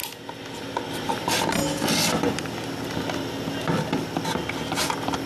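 Handling noise of a small plastic AM radio: scattered clicks, taps and rubbing as it is turned in the hand and its knobs are touched, the sharpest click about one and a half seconds in.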